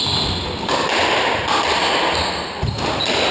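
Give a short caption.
Squash rally.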